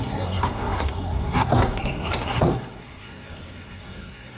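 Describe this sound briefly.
Rustling and a few sharp knocks as cucumbers and a wicker basket are handled.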